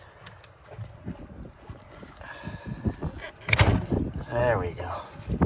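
Worn rubber pedal pad being pulled off a brake pedal's metal arm by a gloved hand: scattered rubbing, creaking and small knocks, with one sharp knock a little before four seconds in. A brief voice sound follows.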